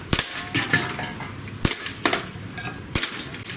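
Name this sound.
BB pistol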